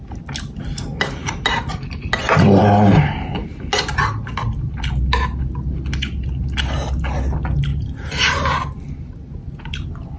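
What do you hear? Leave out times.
Close-up chewing and mouth clicks of a person eating rice and kimchi stew, with a metal spoon clinking against a metal bowl.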